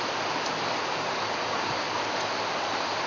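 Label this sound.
river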